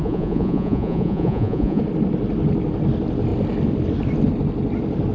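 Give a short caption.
Jet ski engine running steadily, close to the microphone, with water noise beneath it.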